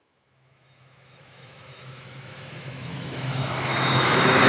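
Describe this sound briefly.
Air Tractor crop-dusting plane flying in low and passing overhead. Its engine and propeller drone.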